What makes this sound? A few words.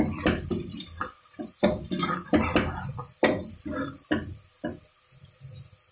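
stirring spoon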